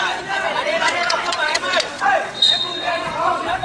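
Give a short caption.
Players' voices calling and chattering on a small football pitch, picked up faintly by the field microphone.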